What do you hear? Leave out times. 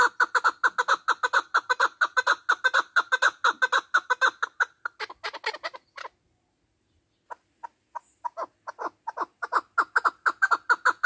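Male chukar partridge giving its rallying call: long runs of rapid, repeated chuk notes.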